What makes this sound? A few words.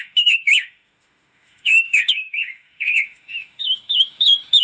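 songbird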